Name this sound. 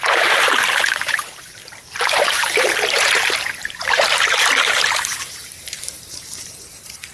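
footsteps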